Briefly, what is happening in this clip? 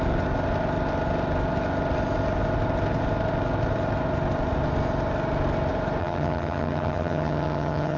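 Motorcycle engine running steadily while riding at road speed, with a steady high tone over it.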